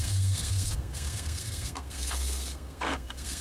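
A small foam sponge dabbed and rubbed on cardstock to apply ink: a few soft taps and scuffs over a low rumble.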